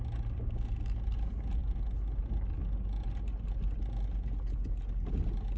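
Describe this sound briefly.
Pickup truck driving slowly over a rough dirt trail, heard from inside the cab.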